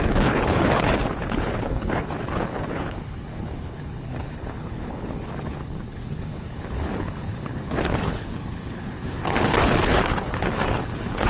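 Snowmobile running along a trail, its engine drone mixed with wind rushing over the microphone. The wind noise is heavier for the first few seconds and again near the end.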